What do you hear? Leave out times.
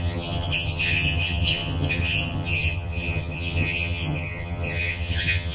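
Edible-nest swiftlet calling sound played through an outdoor lure speaker: dense, rapidly repeated high twittering chirps, with a low steady hum underneath.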